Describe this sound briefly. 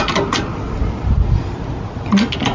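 Hydraulic shop press being pumped down to press a bearing into a motorcycle jackshaft.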